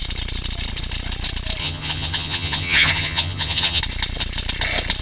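Paintball markers firing in a fast, steady run of short pops and clicks.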